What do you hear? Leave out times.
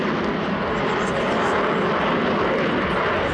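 A Sukhoi Su-57 fighter flying a display overhead.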